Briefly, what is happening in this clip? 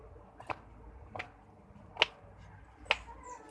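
Footsteps climbing concrete stairs.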